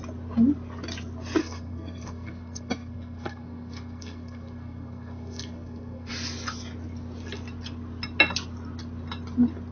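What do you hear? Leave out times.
Eating sounds picked up close: scattered wet mouth clicks and smacks of chewing and sipping broth.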